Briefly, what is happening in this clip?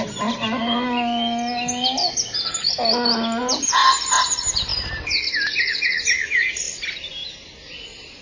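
Small birds chirping and calling, many short tweets overlapping.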